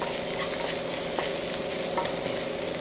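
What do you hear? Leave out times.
Chopped shallots, green chillies and whole spices sizzling in hot oil in a non-stick frying pan while a spatula stirs them, with a few light taps of the spatula on the pan.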